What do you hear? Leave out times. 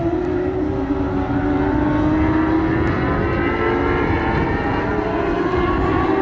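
A pack of dwarf race cars running at speed, their small motorcycle engines held at high revs. Several engine notes overlap, sliding up and down in pitch as the cars pass and go through the turns.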